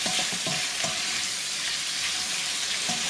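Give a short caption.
Beef strips, celery and spring onions sizzling steadily in a hot wok as a spatula stirs and tosses them, with scattered short scrapes and taps of the spatula against the pan. This is the brief final stir-fry after the vegetables and salt go in.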